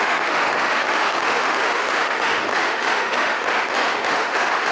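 Large audience applauding, dense sustained clapping with no break.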